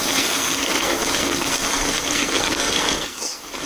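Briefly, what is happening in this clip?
Mountain bike riding over a rough trail.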